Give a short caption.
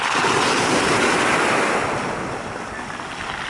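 Surf washing up a pebble beach and drawing back.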